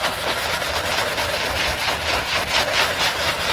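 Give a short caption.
Bristle shoe brush scrubbing cleaning foam over a white leather sneaker in quick, even strokes.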